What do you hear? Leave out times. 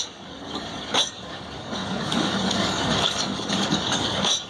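Pakistan Railways passenger coaches rolling slowly past, wheels rumbling and rattling on the track.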